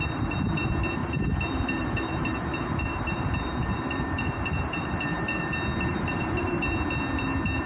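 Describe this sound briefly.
Railway level-crossing bells (hybrid crossing bells) ringing in rapid, even strokes with a clear metallic ring.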